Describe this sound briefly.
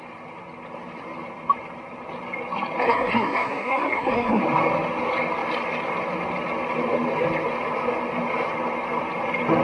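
Seawater washing and sloshing among shore rocks and a rock pool, muffled.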